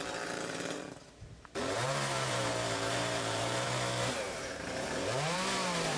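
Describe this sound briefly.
Two-stroke chainsaw being throttled up again and again as it cuts, the engine pitch rising and falling, dropping back to idle between runs.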